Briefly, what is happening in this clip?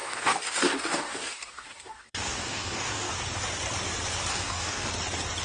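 Hands working in wet mud and muddy water, with scattered squelches and splashes.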